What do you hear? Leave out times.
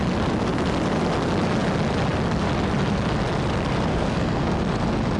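Light single-engine propeller aircraft landing on a grass strip: a steady low engine hum under a rush of airflow that thins out as the aircraft slows on its roll-out, with small knocks in the later part as the wheels run over the grass.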